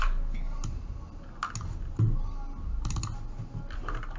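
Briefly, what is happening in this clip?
Computer keyboard keys clicking in scattered single strokes and short runs.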